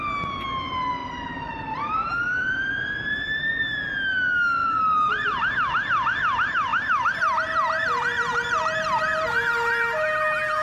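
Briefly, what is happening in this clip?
Two fire engine sirens.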